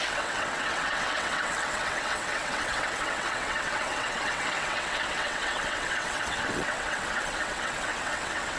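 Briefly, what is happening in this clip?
Twin ALCO WDM-3A diesel locomotives hauling a passenger train, heard from afar as a steady running noise with a fast, light clatter.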